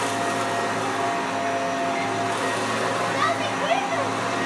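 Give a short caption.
Hoover Commercial C1409 upright vacuum cleaner, with its 400-watt motor, running steadily as its brush roll vacuums a carpet.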